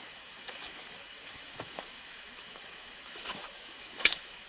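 Steady high-pitched drone of forest insects, with one sharp knock about four seconds in.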